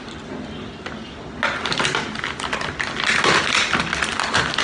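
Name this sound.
plastic packaging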